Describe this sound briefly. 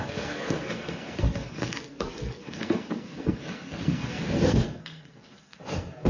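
Cardboard scraping and rustling with small knocks as a boxed chess board is slid out of its cardboard shipping carton.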